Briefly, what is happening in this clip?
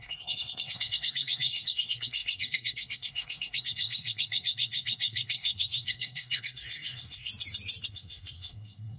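Lovebird 'ngekek': a long, very rapid, high-pitched chattering trill held without a pause.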